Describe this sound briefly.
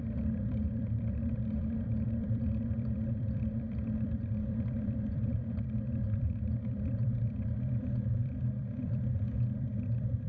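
Steady low rumble of wind and road vibration picked up by a handlebar-mounted camera on a moving bicycle.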